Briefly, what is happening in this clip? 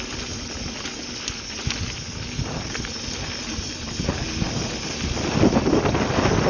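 Mountain bike rolling fast down a dirt trail: tyres on loose dirt, the bike rattling and knocking over bumps, and wind on the microphone.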